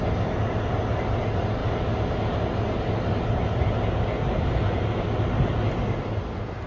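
EMD FP7 diesel locomotive's 16-cylinder two-stroke 567 engine running steadily, a low, even drone.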